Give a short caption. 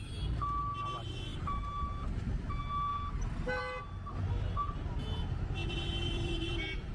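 Busy road traffic of motorcycles and small vehicles with engines running, and horns honking.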